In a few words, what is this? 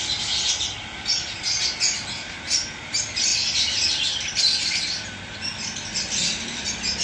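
birds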